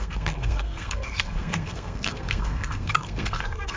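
Close-up chewing of chole bhature, heard as a steady run of short mouth clicks and smacks as two people eat.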